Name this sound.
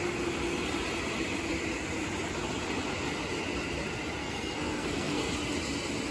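train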